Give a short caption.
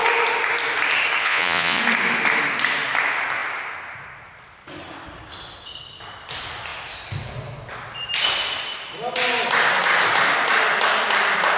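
Table tennis balls giving scattered sharp clicks with short high pings in an echoing sports hall, under a background of voices between rallies.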